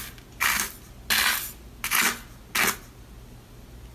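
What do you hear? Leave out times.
Dry beach sand crunching as a white ceramic knife is pressed and dragged through it on sandpaper.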